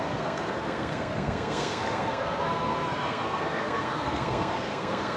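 A train running, a steady rumble with faint high tones that come and go.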